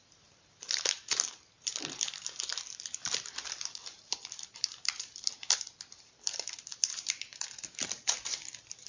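Foil Pokémon booster pack wrapper crinkling in the hands as it is worked open: a run of sharp, irregular crackles starting about half a second in.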